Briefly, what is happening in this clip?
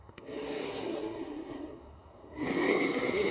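A woman breathing heavily and audibly close to the microphone as she recovers after a held back bend.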